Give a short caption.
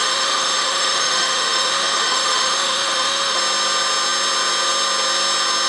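Emco E25 TCM CNC turn-mill lathe drilling holes in a metal part with a driven tool, a loud steady whine made of many tones.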